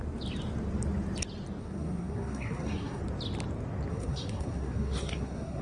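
A cat eating wet cat food from a metal dish: short, wet licking and chewing clicks every half second to a second, over a steady low rumble.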